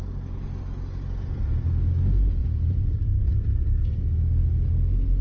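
Turbocharged 1.8-litre 20-valve four-cylinder engine of a Mk2 Golf GTI running at low revs, heard from inside the cabin as a steady low rumble that grows louder about two seconds in.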